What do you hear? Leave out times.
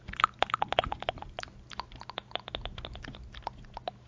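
Close-miked ASMR mouth sounds, a rapid run of wet clicks and smacks, mixed with tapping on a backlit computer keyboard.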